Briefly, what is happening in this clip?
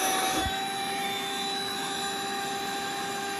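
Electric air-mattress pump running steadily, blowing air into a deflated air mattress.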